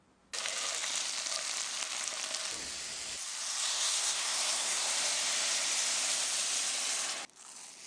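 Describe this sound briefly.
Kitchen cooking sounds one after another.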